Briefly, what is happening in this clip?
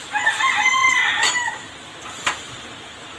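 Arc welding on a steel post.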